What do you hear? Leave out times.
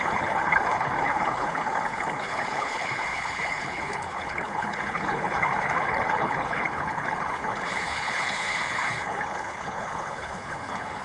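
Muffled underwater rushing heard through a GoPro's waterproof housing.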